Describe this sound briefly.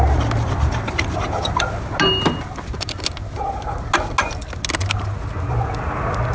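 Scattered light metallic clicks and jingles of a 10mm socket wrench and loose steel cover bolts being handled as the bolts are taken out.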